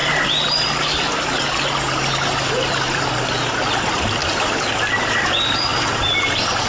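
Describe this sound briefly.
Steady noise of running water, with faint short bird chirps scattered through.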